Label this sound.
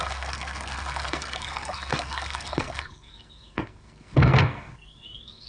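fountain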